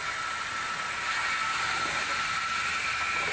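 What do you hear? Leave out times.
Large band saw running and ripping big mango wood slabs into planks: a steady high whine over a hiss of cutting.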